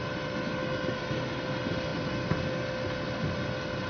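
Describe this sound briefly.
ROPA sugar beet cleaner-loader running steadily under load, its engine and conveyors giving a constant drone with a steady whine.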